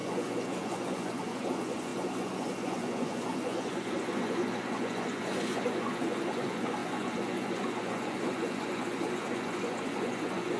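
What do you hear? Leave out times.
Aquarium water circulating steadily, the continuous trickle of a filter or pump return.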